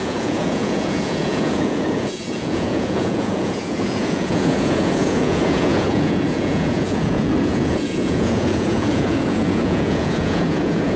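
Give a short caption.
Mixed freight train of boxcars and flatcars rolling past close by: a loud, steady rumble and rattle of steel wheels on the rails, with clickety-clack over the rail joints.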